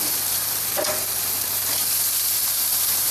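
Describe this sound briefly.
Chicken wings sizzling steadily on a grill, freshly brushed with melted butter after being flipped.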